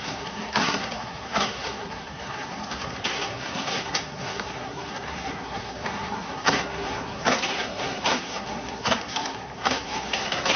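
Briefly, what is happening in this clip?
Steel nut blanks clinking irregularly as they are handled and dropped into metal pans, over a steady hum of workshop machinery.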